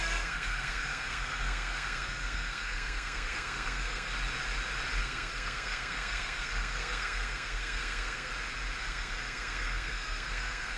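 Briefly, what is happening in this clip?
Derbi Senda 50 SM DRD Racing's two-stroke 50 cc engine running under way, its pitch climbing as it revs and dropping sharply at gear changes, under heavy wind buffeting on the microphone.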